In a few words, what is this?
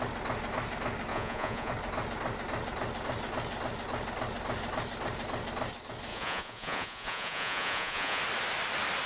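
air leak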